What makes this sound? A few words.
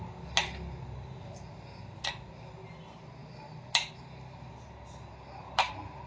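glass dishes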